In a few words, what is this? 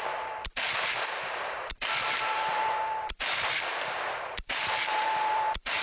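rifle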